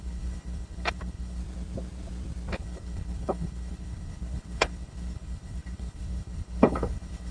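About five separate small clicks and taps of metal parts as the valve is worked out of a gas airsoft pistol magazine, the loudest near the end. A steady low hum runs underneath.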